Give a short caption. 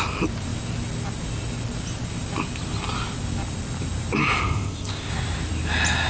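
A person's faint, breathy exhalations, a few at a time, over a steady low hum.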